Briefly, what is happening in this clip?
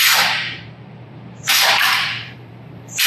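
Pneumatic poker chip dispenser cycling in auto mode.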